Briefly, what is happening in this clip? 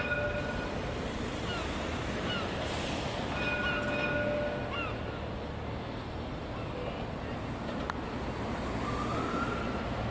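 Alstom Citadis Luas tram crossing a road bridge with a steady high-pitched whine over city traffic noise.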